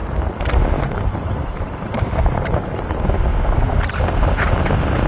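Wind buffeting the microphone: a loud, uneven low rumble that rises and falls throughout.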